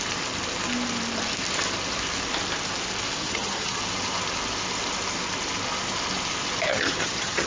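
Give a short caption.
Spaghetti in tomato sauce sizzling in a frying pan on a gas burner: a steady hiss with a few sharp clicks.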